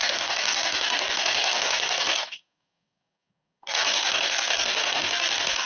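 Anstoy M4 electric gel blaster firing full-auto, its gearbox cycling in rapid, even shots as it launches gel beads. There are two long bursts: the first stops a little over two seconds in, and the second starts about four seconds in and runs nearly to the end.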